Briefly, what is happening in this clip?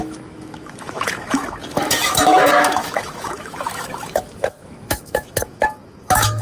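Pots and dishes clinking and knocking against each other.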